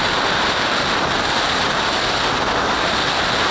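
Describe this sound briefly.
Steady rush of airflow over a Mobius action camera mounted on the wing of a gliding RC sailplane: wind noise on the microphone.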